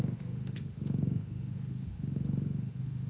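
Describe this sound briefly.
Thai (traditional Siamese) mother cat purring hard while nursing her newborn kittens.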